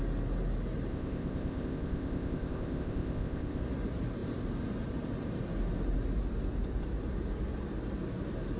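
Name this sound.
car engine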